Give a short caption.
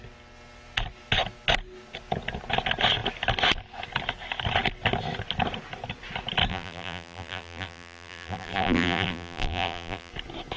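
Clatter of handling and moving about.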